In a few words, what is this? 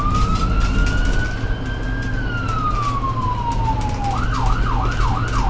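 siren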